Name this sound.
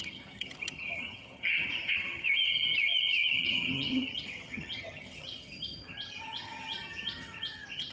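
toy motor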